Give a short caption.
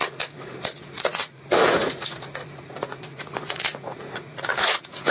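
Plastic capsule toys being opened by hand: paper and plastic wrapping crinkling and tearing, with sharp clicks, coming in irregular spells with short pauses between. A faint steady low hum runs underneath.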